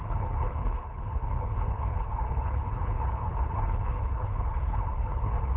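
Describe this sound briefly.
Wind rushing over a bike-mounted action camera's microphone as a road bicycle rides at speed, with steady tyre and drivetrain noise. The wind makes a loud, continuous low rumble.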